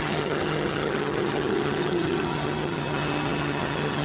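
South Western Railway electric multiple unit running past over the rails with a steady rumble, its motor whine sliding down in pitch. A brief high tone sounds about three seconds in.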